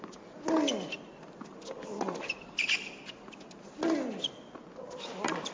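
Tennis rally on a hard court: the ball is struck back and forth about every one and a half seconds, four hits in all. Alternate hits are louder, each followed by a player's grunt falling in pitch. A few shoe squeaks are heard midway.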